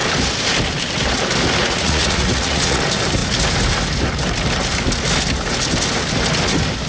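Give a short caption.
Heavy thunderstorm rain driven by strong wind: a steady, loud rushing hiss with low, uneven buffeting underneath.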